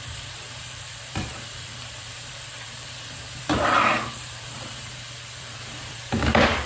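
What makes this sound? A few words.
knife chopping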